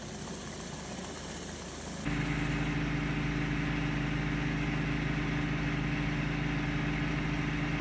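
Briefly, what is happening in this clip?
Gas-engine pressure washer, an 8 gallon-per-minute Honda machine, running steadily at full throttle while driving a surface cleaner over concrete.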